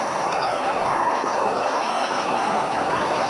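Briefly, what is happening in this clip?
Steady outdoor background hiss with a few faint, scattered bird calls and small clicks.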